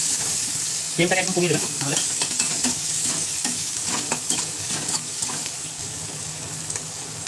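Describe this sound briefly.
Chopped vegetables sizzling in butter and oil in a metal kadai, with a metal spatula stirring them and scraping and clicking against the pan.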